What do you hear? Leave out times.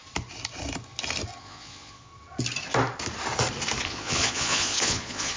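Cardboard box being torn open by hand and plastic bubble wrap crinkling and rustling as it is handled, in irregular bursts with a couple of short quieter pauses.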